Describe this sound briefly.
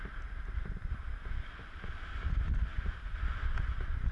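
Wind buffeting the microphone in gusts, over a steady rushing noise of movement.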